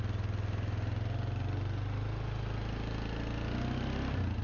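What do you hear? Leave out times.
ATV engine idling.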